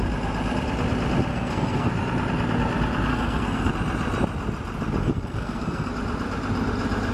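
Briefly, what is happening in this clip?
Hybrid electric city bus pulling away from a stop and driving off, its engine running over steady street traffic noise.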